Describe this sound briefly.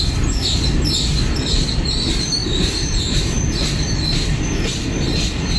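State Railway of Thailand train running by.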